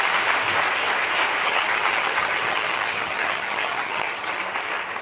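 A large audience applauding steadily, a dense even clatter of many hands, slowly easing off near the end.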